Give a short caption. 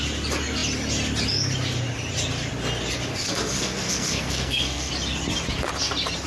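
Zebra finches fluttering their wings and giving a few short, high chirps, over a low rumble and scattered clicks from the phone being handled against the cage wire.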